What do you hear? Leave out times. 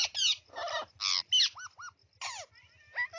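Pet parrots calling.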